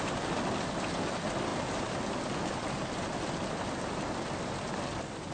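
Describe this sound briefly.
Heavy fall of small hail, the hailstones striking the ground in a dense, steady noise.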